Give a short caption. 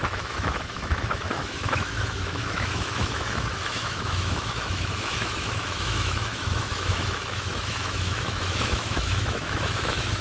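Motor boat underway, its Evinrude outboard engines droning steadily under wind noise on the microphone and the rush of water past the hull.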